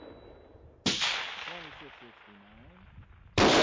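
Two rifle shots from a Daniel Defense DD5v2 semi-automatic rifle firing 7.62x51 M80 145-grain full metal jacket rounds, about two and a half seconds apart, each a sharp crack that rings away over a second or more, as the echo of a previous shot dies away at the start.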